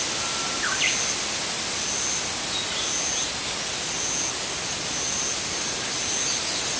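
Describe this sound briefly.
Evening forest-pond ambience: a steady hiss of insects.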